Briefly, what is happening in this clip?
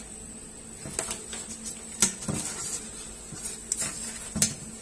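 Scattered light knocks and clicks as a hand works at a soft-close toilet seat's hinge fixings on the bowl.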